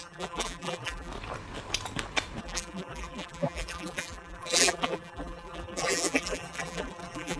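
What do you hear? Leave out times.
Close-miked chewing of braised pork, potato slices and rice: steady mouth clicks and smacking, with a few louder mouth sounds scattered through.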